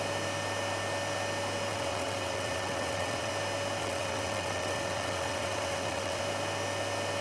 Luttons, UK - a vacuum cleaner ...
A vacuum cleaner ... recorded with Olympus LS 11 integral mics ... love the wind down of the motor when it is switched off ...